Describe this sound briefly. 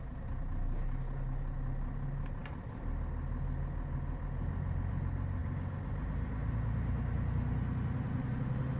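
Scania city bus's 11-litre DSC 11 diesel idling while stopped.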